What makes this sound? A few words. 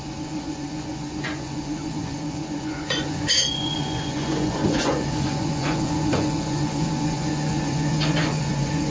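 forge fan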